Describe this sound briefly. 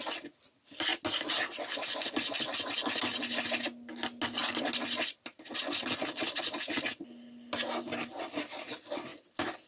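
Metal spoon scraping and stirring a thick mung bean paste in a stainless steel saucepan, in runs of quick scraping strokes broken by short pauses. The stirring is kept up so the thickening batter comes together without burning.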